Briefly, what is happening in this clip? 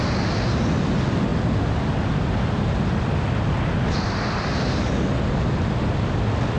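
Wind rushing over a motorcycle-mounted action camera while riding, with the low drone of a 2014 Yamaha FZ-09's 847 cc three-cylinder engine underneath.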